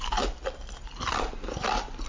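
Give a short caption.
Hard ice being bitten and chewed close to the mouth.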